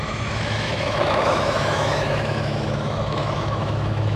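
1:16 RC monster truck's 390 brushed electric motor whining as it drives on asphalt, with tyre noise, swelling louder about a second in and easing off after.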